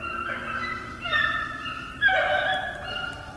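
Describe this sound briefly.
Pack of young beagles baying in chorus as they run a rabbit, many voices overlapping.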